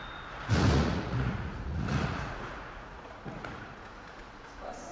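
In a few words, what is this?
inline skates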